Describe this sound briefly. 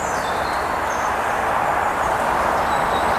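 Steady woodland ambience, an even hiss of air and trees, with a few faint high bird calls now and then.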